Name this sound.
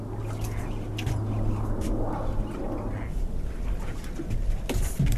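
outboard motor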